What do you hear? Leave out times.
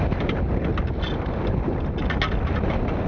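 Strong gusting wind of about 20 mph rumbling on the microphone, with choppy water splashing against a canoe's hull in short crackles.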